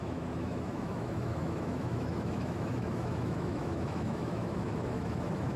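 Tobacco-processing machinery running on a factory floor: a steady, even mechanical din with a low hum underneath.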